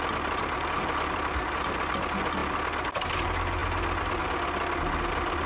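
Steady motor running noise with a brief break a little over two and a half seconds in.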